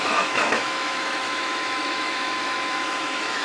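MakerGear M2 3D printer's cooling fans running with a steady whir, heated and ready to print. A sharp knock at the start and a click about half a second in come from hands working filament into the extruder.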